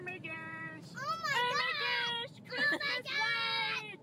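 A high voice singing loudly in long, sliding notes, starting in earnest about a second in with a brief break near the middle, over the steady low rumble of a car cabin.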